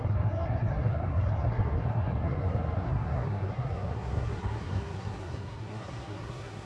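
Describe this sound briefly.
ANA Boeing 787-8's Rolls-Royce Trent 1000 turbofans running on the runway.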